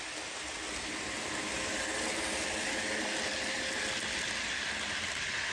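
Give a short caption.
HO scale model freight train rolling past close by on sectional track, its wheels and cars making a steady rushing hiss with a few faint clicks.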